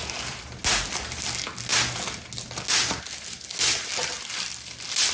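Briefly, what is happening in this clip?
Plastic bubble wrap crinkling as it is handled.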